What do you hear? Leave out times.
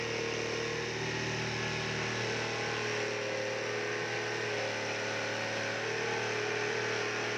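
Corded jigsaw running and cutting through a thin plywood sheet with a steady motor whine.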